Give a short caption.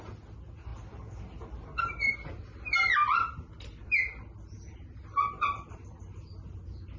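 High-pitched whining cries from a pet animal.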